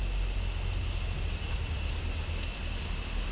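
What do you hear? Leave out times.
Knife chopping chicken pieces on a wooden log chopping block.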